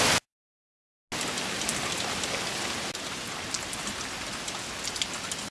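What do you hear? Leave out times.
Heavy rain falling steadily as an even hiss.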